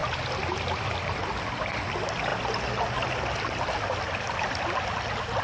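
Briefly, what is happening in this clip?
Shallow river water flowing and rippling over stones, a steady rush of water.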